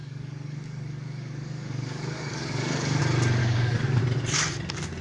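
Homemade satay-skewer machine running, its 2 HP low-speed electric motor driving bamboo through a four-hole cutter: a steady low hum with a rougher noise on top. The noise swells louder a little past the middle, and there is a brief hiss near the end.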